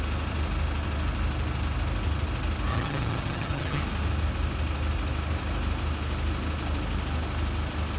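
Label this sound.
street traffic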